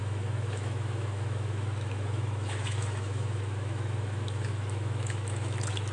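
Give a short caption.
Water poured from a bowl onto sugar in a nonstick pan, with a few light knocks, over a steady low hum.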